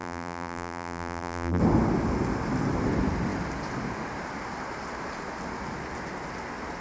National Gallery, Bulawayo, Zimbabwe - Thunderstorm...
A mighty thunderstorm over Byo… I observe it from under an umbrella at the courtyard café of the National Gallery… having some trouble trying to save my recorder from the blast of the elements…
30 October 2013